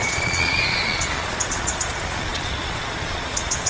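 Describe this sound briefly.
Open-air ambience with a steady low rumble of wind on the microphone.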